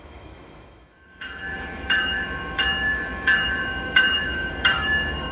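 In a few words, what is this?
diesel locomotive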